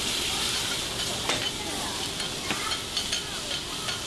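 Food sizzling on hot iron plates in a steady hiss, with a couple of sharp utensil clinks.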